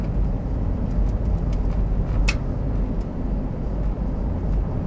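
Strong wind buffeting the microphone near a tornado, a loud, uneven low rumble, with a few faint clicks and one sharper click about halfway through.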